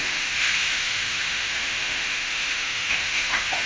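Stir-fry of napa cabbage, tofu and seafood sizzling steadily in a hot aluminium wok, with one scrape of the spatula right at the start.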